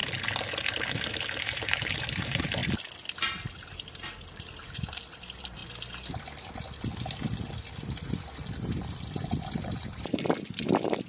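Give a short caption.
Water running in a steady stream from a pipe into a concrete trough, with the splashing hiss of the fall.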